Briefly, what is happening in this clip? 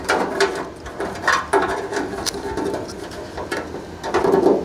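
Wiring and a pellet-grill control board being handled and pushed back into the sheet-metal hopper: an irregular run of small clicks, knocks and rustles.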